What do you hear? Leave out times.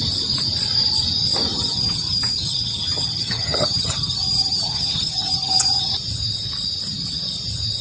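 Night chorus of crickets and other insects.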